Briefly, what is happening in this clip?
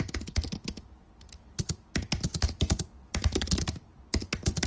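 Typing on a computer keyboard: quick runs of key clicks.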